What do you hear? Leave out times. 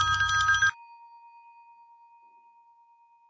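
Elevator call bell.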